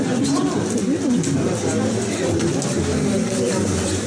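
Indistinct chatter of several people talking at once in a room, with a few light clicks.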